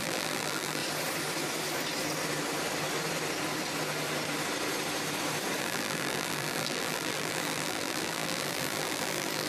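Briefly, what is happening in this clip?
Automated padlock production-line machinery running with a steady, dense mechanical noise that holds at an even level throughout.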